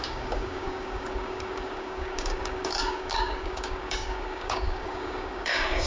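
Light clicks and taps of plastic and metal parts as hands work a nut loose inside an Epson L3115 ink-tank printer, scattered through the middle with a louder clatter near the end.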